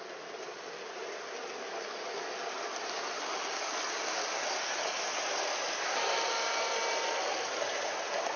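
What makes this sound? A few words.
model train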